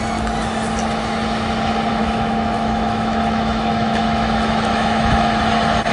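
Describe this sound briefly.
A steady engine drone holding one constant pitch throughout, mixed with wind rumbling on the microphone.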